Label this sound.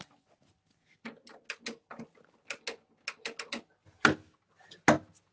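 door knock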